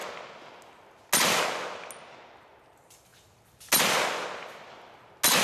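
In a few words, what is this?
rifle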